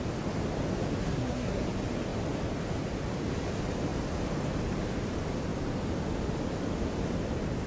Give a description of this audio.
Voramar, Rode nt-5 (Omni) + Mixpre + Tascam Dr-680, With Jercklin "Disk" DIY